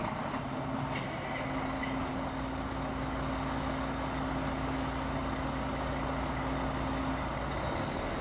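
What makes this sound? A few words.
fire truck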